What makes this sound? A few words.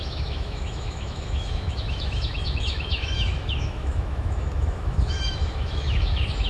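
bird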